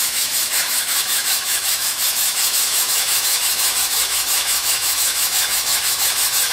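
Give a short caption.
A round wooden dowel being hand-sanded with sandpaper gripped around it: rapid back-and-forth rubbing strokes along the rod.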